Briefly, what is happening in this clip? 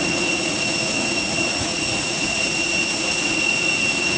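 Steady jet turbine whine with a hiss and several high-pitched tones, from a parked Airbus A320-family airliner at the stand.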